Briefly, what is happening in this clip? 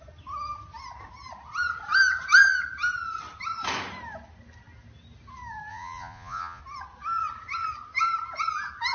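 Husky puppies whining and yipping. There are high-pitched runs of quick yips, with longer whines between them that rise and fall in pitch.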